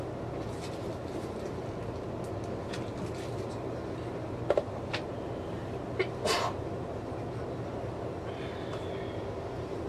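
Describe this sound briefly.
Nankai 30000 series electric train standing stopped at a platform, its onboard equipment giving a steady hum with one constant tone.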